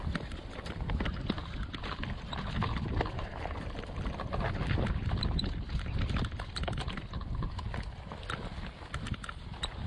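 Mountain bike rolling down a rocky trail: tyres crunching over loose stones and the bike clattering in quick, irregular knocks over a steady low rumble.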